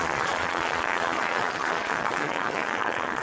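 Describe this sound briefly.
Audience applauding after a piano piece ends.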